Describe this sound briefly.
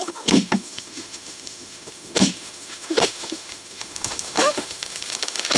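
Naga dao blade chopping into a tree trunk.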